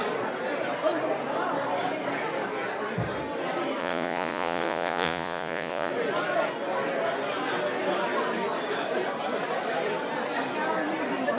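Many people talking at once: the overlapping chatter of a small congregation greeting one another.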